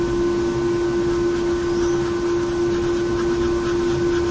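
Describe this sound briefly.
Pencil scratching on paper in faint repeated strokes as straight hatching lines are drawn, over a steady electrical hum.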